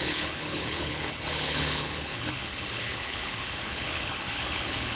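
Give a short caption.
Wood lathe turning a wooden spindle while a hand-held chisel cuts into it: continuous scraping noise of the cutting edge peeling off shavings, swelling and easing as the tool is worked along, over the steady hum of the lathe's motor.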